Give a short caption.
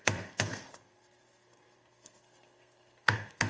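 A hammer striking the top of a 2-inch ABS plastic pipe used as a driver to tap an oil seal into an ATV front wheel bearing bore.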